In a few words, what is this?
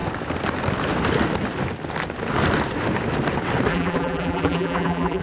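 charcoal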